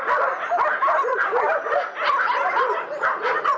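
Many shelter dogs in wire-mesh pens barking and yelping at once, a dense, continuous chorus of overlapping calls.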